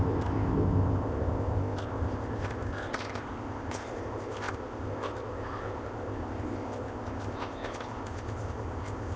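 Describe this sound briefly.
Small clicks and taps from capacitors and a power-supply circuit board being handled and turned over.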